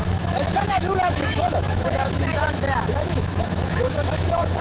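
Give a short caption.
A motorboat engine running steadily under a babble of many voices shouting and calling.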